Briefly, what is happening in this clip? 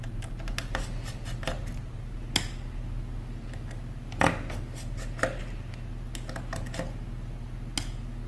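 Scattered small clicks and ticks of precision screwdriver work on an iPhone 5's tiny screws and metal parts, with screws being set down on a magnetic screw mat. A low steady hum runs underneath.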